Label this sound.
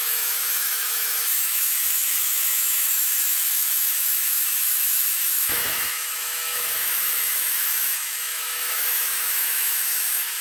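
angle grinder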